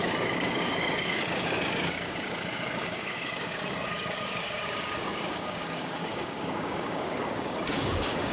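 Battery-powered toy trains running on plastic track, a steady mechanical running noise, with a few knocks near the end.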